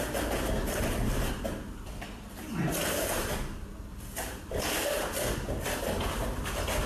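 Bare feet shuffling, stepping and thudding on foam mats as two grapplers circle and tie up, in irregular bursts with a few sharper thumps.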